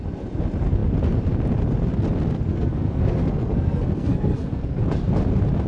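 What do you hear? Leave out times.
Running noise of an EN57 electric multiple unit, heard from inside the car: a steady rumble of wheels on rail mixed with wind.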